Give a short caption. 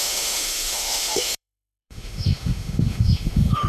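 Chopped onions, tomatoes and chillies sizzling in oil in a large aluminium pot, with a few ladle clicks.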